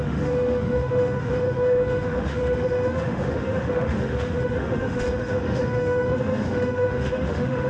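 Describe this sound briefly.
Tram running along its track, heard from inside the car: a steady rumble of wheels on rails with a few clacks.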